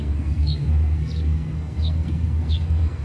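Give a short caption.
Outdoor city-park ambience: a loud, steady low rumble throughout.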